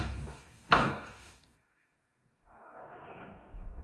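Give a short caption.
Kittens bumping against and clambering over a plastic laundry basket.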